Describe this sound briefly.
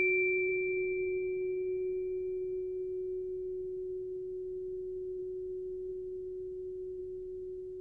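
Sparse soundtrack of struck, bell-like ringing tones: nine strikes at irregular intervals, each ringing out and dying away, over a steady lower hum-like tone.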